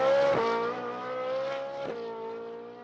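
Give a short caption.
Ferrari 458's naturally aspirated V8 at full-throttle acceleration, its note climbing steadily in pitch.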